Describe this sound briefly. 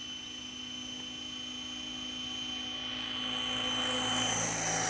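Electric-powered scale Hughes 500 RC model helicopter on Raptor mechanics flying: a steady high motor and gear whine with the chop of the rotor.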